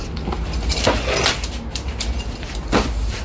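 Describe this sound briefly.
Jindo dog biting and mouthing a large plush fish toy: scattered clicks and rustles.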